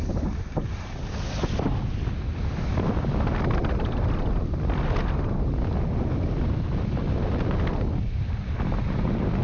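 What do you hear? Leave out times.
Wind buffeting a body-mounted camera's microphone during a fast ski descent, mixed with the scrape and hiss of skis on packed snow that swells with each turn.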